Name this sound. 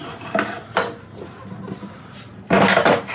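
sander, hammer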